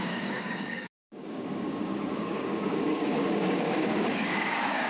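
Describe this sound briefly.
BB 26000 electric locomotive hauling a long intermodal freight train of container and swap-body wagons past at speed: a steady rolling of wheels on rail.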